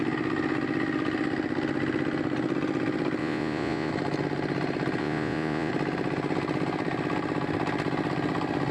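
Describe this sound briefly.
A fishing boat's engine running steadily at an even speed, with no change in pace.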